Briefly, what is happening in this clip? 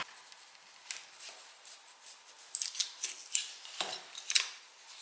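Flat chisel scraping over a carved wooden ornament.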